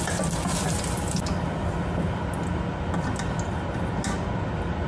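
Light, scattered clicks and taps of a wooden spatula and a metal utensil against a frying pan as fried potato and carrot pieces are lifted out, over a low sizzle of the hot oil left in the pan.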